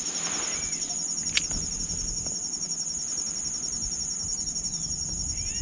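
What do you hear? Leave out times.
Insects chirring steadily in a high, even, fast-pulsing tone.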